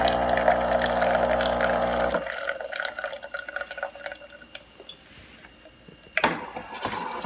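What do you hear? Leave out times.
Saeco GranBaristo espresso machine brewing.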